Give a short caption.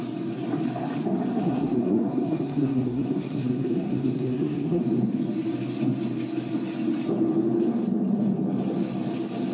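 A television's soundtrack playing through the set's speaker: a loud, steady rushing sound with a low drone underneath, without clear speech.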